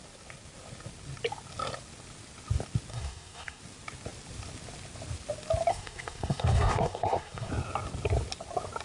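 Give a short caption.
Underwater sounds from a night spearfishing dive: scattered sharp clicks and knocks.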